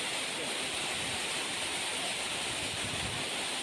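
A large waterfall plunging down a rock cliff into a pool: a steady, loud rush of falling water.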